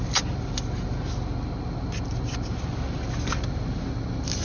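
Steady low hum of a car cabin with the engine running, with one sharp click about half a second in and a few faint ticks. Near the end, the crinkle of a paper wristband being handled as it is worked off a wrist.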